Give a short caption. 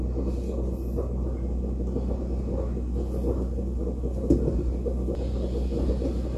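A steady low kitchen hum, with a few faint ticks as frankfurters are sliced with a knife over a stainless steel bowl.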